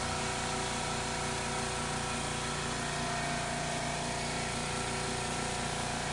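Shop air compressor running steadily as it catches up, refilling its tank after the air-over-hydraulic ram has drawn air.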